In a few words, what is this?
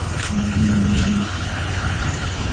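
ambient noise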